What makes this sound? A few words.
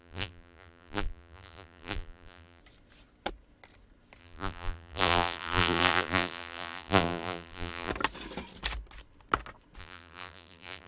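packaging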